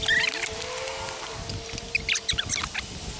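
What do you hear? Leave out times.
Foam and paper packaging rustling and crinkling as it is pulled off a folding e-bike.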